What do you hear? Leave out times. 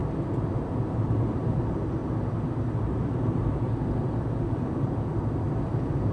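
Steady low rumble of a car driving along: road and engine noise heard from the moving vehicle.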